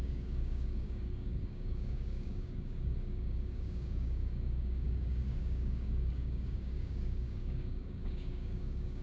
Changhua City, Changhua County - In the train compartment
In the train compartment